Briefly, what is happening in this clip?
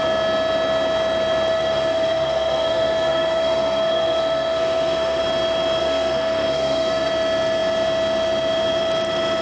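Helicopter in flight heard from on board: a loud, steady engine and rotor drone with a strong steady whine and several fainter higher tones above it.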